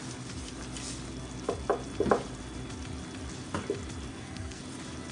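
Onion, tomato and pepper mixture sizzling gently in a frying pan, with a few short light clicks, most of them about one to two seconds in.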